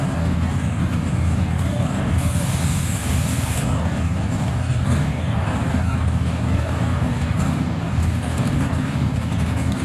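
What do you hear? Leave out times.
A drag racing car's engine running loudly at the starting line.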